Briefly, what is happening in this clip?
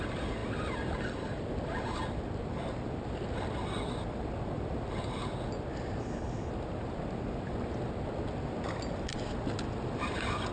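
Steady rush of fast river water in the dam's tailwater.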